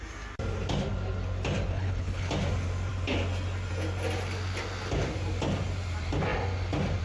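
Sharp metal knocks on steel rebar, about nine in all at roughly one a second, as stirrups are tapped into place on a column reinforcement cage, over a steady low hum.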